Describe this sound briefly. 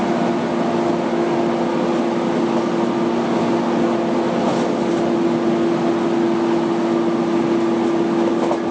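JR 115 series electric train's MT54 DC traction motors and gearing, heard from inside the motor car while running at a steady speed: a steady two-tone whine over rail and running noise.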